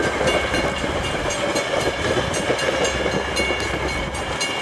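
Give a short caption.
Metra MP36 locomotive horn sounding for a grade crossing.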